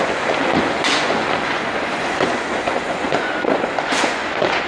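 Distant fireworks going off over a city: scattered sharp bangs and pops, about nine in five seconds at uneven gaps.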